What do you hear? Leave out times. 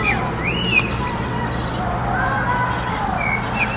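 Small birds chirping and calling all through.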